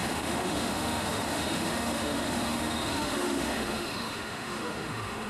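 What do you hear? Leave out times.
Electric coffee machine running steadily, a loud rushing hiss over a low hum with a few steady tones.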